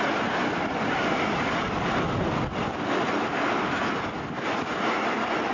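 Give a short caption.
Freight train approaching and running through a station at speed.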